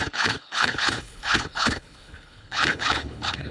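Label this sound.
airsoft gun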